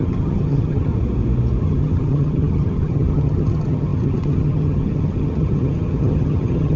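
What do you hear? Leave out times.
Steady cabin noise inside a Boeing 717-200 airliner: the rear-mounted Rolls-Royce BR715 turbofans and airflow making an even low drone with a steady hum.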